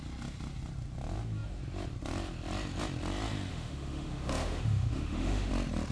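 Enduro motorcycle engines running, with a low rumble and clattering; the sound gets louder about four and a half seconds in.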